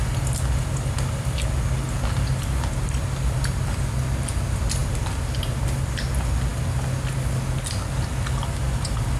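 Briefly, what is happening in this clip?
A person chewing seafood close to the microphone.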